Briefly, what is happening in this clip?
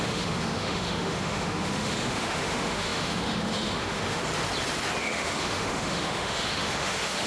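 Steady outdoor ambience: an even background noise with a low hum, and small birds chirping faintly now and then.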